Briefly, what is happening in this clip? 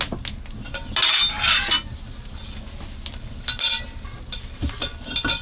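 A metal cooking pot and plate clattering as the pot is set on a mud stove over a straw fire.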